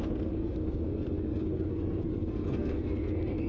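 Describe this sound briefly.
Side-by-side UTV engine running steadily while the machine drives along a dirt trail, with frequent sharp clicks and knocks over the drone.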